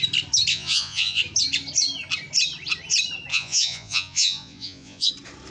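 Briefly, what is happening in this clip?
Caged songbird singing a fast, varied run of chirps and whistles.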